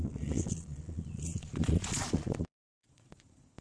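Low rumble and rustle of wind and handling on a handheld camera's microphone, which cuts off suddenly about two-thirds of the way through, leaving a quiet stretch with a few faint clicks.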